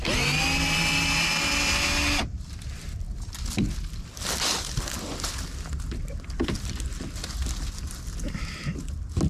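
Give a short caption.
Dry weed stems being cut and pulled with a small handheld cutting tool: a few sharp snaps and clicks with rustling of dry stems.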